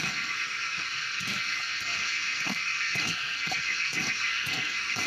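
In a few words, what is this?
hoe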